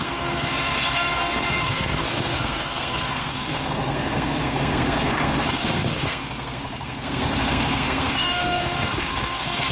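Home-built bandsaw mill running, its blade cutting lengthwise through a teak board. The sound drops for under a second about two-thirds of the way through, then the saw is cutting again.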